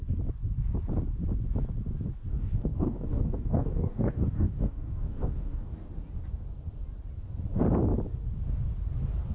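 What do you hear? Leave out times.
Wind buffeting the microphone on an exposed hilltop: a loud, gusty rumble that swells and eases throughout.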